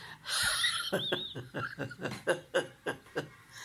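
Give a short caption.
A man laughing: two bouts of quick, rhythmic ha-ha pulses, with breathy gasps between them.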